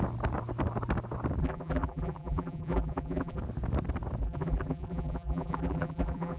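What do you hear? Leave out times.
30 hp outboard motor running at a steady speed, pushing an aluminium boat along, with wind buffeting the microphone and water rushing against the hull.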